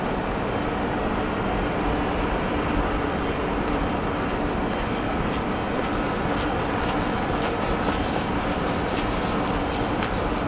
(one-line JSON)
{"title": "Osaka, Kita district - Sunday afternoon", "date": "2013-03-31 17:22:00", "description": "sparse sounds around Kita district. streets here are deserted at this time. businesses and restaurants are closed. sonic scape dominated by fans of air conditioning.", "latitude": "34.70", "longitude": "135.50", "altitude": "14", "timezone": "Asia/Tokyo"}